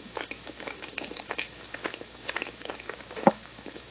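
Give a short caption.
Close-up chewing of a soft, firm jelly-like sweet: a steady stream of small wet mouth clicks and smacks.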